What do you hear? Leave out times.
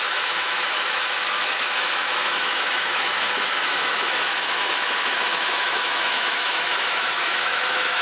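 Handheld electric drill with a cleaning attachment spinning against the rusty wheel hub face, scouring off rust and crud.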